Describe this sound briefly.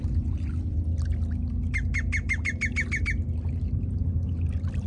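Small waves lapping in rocky shallows over a steady low rumble.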